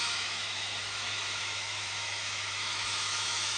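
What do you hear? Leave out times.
Small handheld hair dryer running continuously: a steady rush of air over a constant low motor hum, the tone of the rush shifting slightly a few times.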